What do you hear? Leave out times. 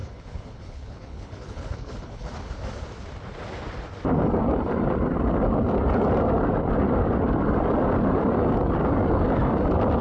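Wind buffeting the microphone over surf washing onto a sandy beach, a steady rumbling rush.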